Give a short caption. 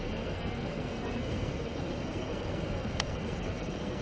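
Fast mountain creek rushing and splashing down over granite boulders, a steady, unbroken rush of water.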